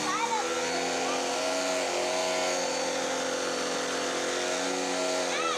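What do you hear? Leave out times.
Upright vacuum cleaner motor running steadily, its hum shifting in pitch a few times, while a baby makes short squeals and coos over it now and then.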